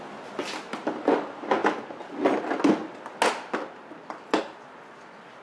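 Irregular clicks, knocks and rustling of tools or parts being handled, about a dozen sharp knocks spread unevenly, the loudest a little past the middle.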